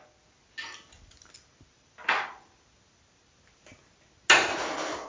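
A hand-shaped sheet-metal fender panel is handled and pressed against the buck as it is fitted, giving a few short scraping, rubbing noises of metal on metal. The loudest comes about four and a half seconds in and fades over most of a second.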